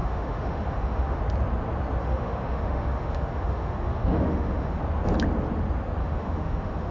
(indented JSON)
{
  "title": "Lithuania, Vilnius, at the Gediminas castle",
  "date": "2012-11-06 14:30:00",
  "description": "cityscape and autumnal rain drops",
  "latitude": "54.69",
  "longitude": "25.29",
  "altitude": "123",
  "timezone": "Europe/Vilnius"
}